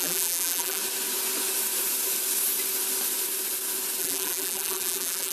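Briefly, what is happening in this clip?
Meat and vegetables sizzling steadily on a round tabletop barbecue grill plate, with a steady low hum underneath and a few light clicks of chopsticks.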